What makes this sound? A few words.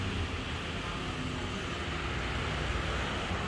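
traffic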